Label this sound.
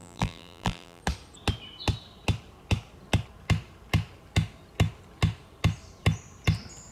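axe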